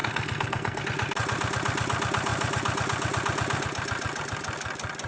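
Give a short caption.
Engine-driven water pump running steadily, pumping water.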